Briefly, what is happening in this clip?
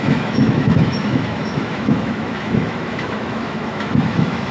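Aerial firework shells bursting at a distance.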